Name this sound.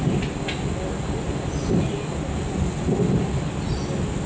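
wind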